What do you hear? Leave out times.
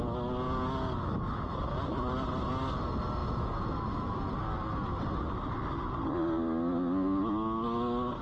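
Honda CR125 two-stroke motocross bike engine running hard on the track.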